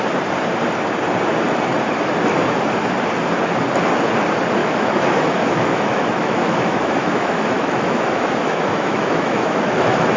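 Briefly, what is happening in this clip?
Steady rushing of river water running over rapids, an even hiss with no changes.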